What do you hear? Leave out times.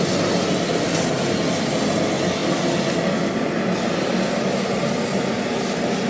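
Gas welding torch flame burning with a steady, even rush of noise while a brass pot is heated on firebricks.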